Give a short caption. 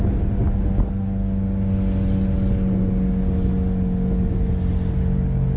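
Vehicle driving on a road: engine running steadily under a low rumble of road noise.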